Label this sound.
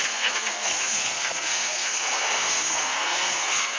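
jet engine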